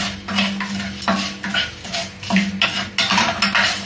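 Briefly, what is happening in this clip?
A wooden spatula stirs and scrapes whole spices (coriander and cumin seeds, cardamom pods, peppercorns, cinnamon sticks and dried limes) around a non-stick frying pan as they are dry-toasted for curry powder. The seeds rattle and scrape in a string of irregular strokes over a steady low hum.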